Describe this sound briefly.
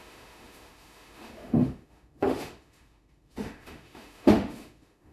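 Cardboard packaging being handled as a foam-packed sandwich toaster is pulled out of its box and set down on a table: a string of knocks, thumps and short scrapes, about half a dozen.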